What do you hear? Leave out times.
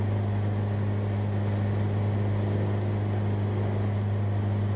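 Jabiru light aircraft's engine and propeller running steadily in flight, heard inside the cockpit as a constant low drone.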